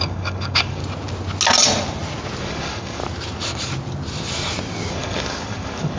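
Shop towel rubbing and wiping on the metal at the front of a CAT C15 engine, around the opening where the front main seal was removed. A small click comes about half a second in, and a brief, loud rushing burst about one and a half seconds in.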